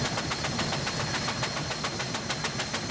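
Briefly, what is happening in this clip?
Steam donkey engine running under load as it hauls a log on its cable.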